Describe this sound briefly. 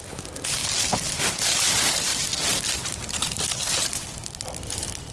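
Small campfire of dry twigs catching, crackling and hissing as sticks are laid on it.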